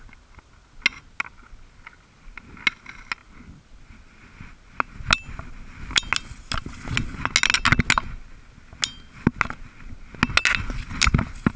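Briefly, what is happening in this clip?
Dry weeds and brush crackling and scraping against clothing and a body-worn camera as someone pushes through them on foot.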